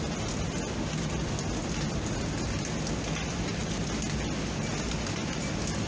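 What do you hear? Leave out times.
Steady rain falling: an even hiss dotted with many small taps and drips of raindrops hitting a surface.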